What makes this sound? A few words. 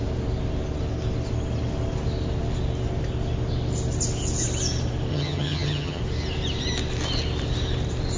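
bird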